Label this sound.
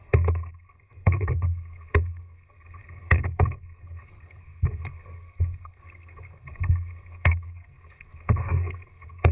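kayak paddle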